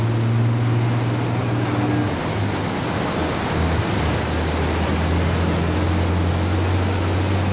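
Engine of the lifeboat's towing tractor running steadily as it hauls the trailer away, its note dropping about halfway through, over the steady rushing noise of heavy surf.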